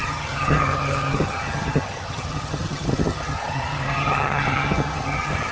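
Thruster microlight's engine and propeller droning steadily overhead on its landing approach, a little stronger in the second half. Low thumps of wind buffet the microphone throughout.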